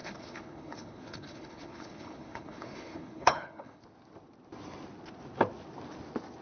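New water pump housing being worked down into place between engine parts by gloved hands: light handling rustle and taps, with two sharp metallic knocks about three and five seconds in, the first ringing briefly.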